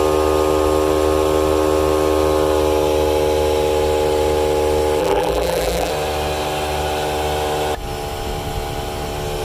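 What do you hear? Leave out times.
Ryobi 18V ONE+ cordless air compressor running steadily, a droning motor and pump hum with an airy hiss, as it fills a truck tyre through its hose and clip-on air chuck.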